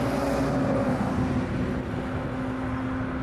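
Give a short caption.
Boeing 747-400's four turbofan engines at takeoff thrust as it lifts off and climbs out.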